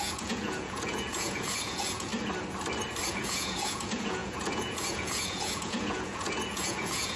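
Automatic double-wire cut, strip and crimp machine running, its crimping presses and wire grippers clacking in a steady run of quick clicks and knocks.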